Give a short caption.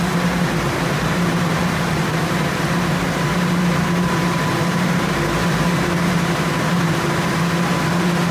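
TTC subway train at a station platform: a steady low hum from its running equipment with a faint high whine, as it comes to a stop and stands.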